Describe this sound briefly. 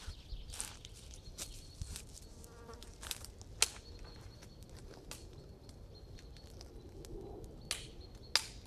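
Wood campfire of dry branches crackling, with scattered sharp pops and snaps.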